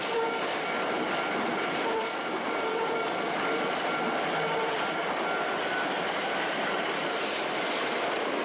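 Osaka Metro 66 series commuter train passing at close range: a loud, steady rumble and clatter of its wheels on the rails.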